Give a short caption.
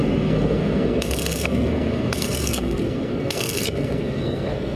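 Stick-welding arc on thin-walled steel tube.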